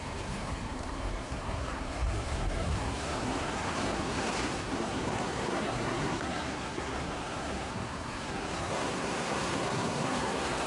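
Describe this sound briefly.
Small sea waves washing in and out among shoreline rocks: a steady rush of water that swells louder a couple of times.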